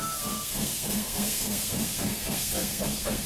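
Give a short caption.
Steam train passing.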